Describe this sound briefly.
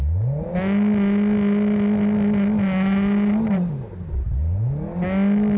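Mercury 60/40 jet outboard running under way, its pitch rising and falling as the throttle is worked.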